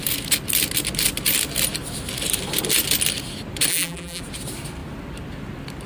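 Metal coins in a cardboard tube clinking and rattling as fingers stir through them: quick clusters of sharp clicks that stop about three and a half seconds in.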